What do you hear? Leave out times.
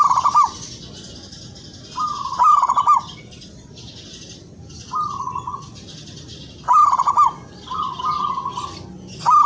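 Zebra dove (perkutut) cooing.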